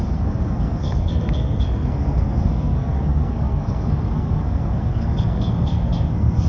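A bird calling in two runs of about four quick, high notes, the first about half a second in and the second about five seconds in, over a steady low background rumble.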